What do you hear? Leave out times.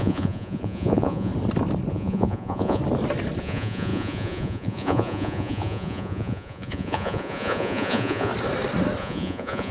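Wind noise on the microphone with indistinct voices nearby, and bicycles riding over grass with short knocks and rattles.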